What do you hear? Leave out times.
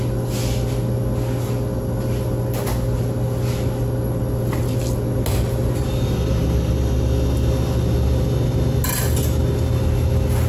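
Knife work on a plastic cutting board while filleting fish: scattered light taps and scrapes.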